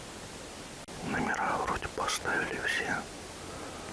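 A person whispering for about two seconds, starting about a second in, with a few sharp clicks among the words, over a faint steady hiss.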